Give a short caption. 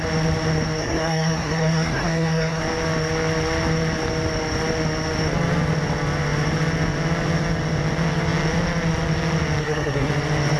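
Blade 350 QX quadcopter's four brushless motors and propellers buzzing steadily in a hover, picked up close by a camera mounted on the aircraft.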